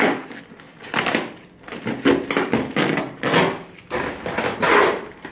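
Brown paper wrapping and tape being torn off a cardboard box, in a series of short ripping bursts about a second apart.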